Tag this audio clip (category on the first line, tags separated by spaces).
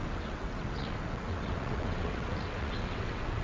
Soundscapes > Nature
Field-recording Beach water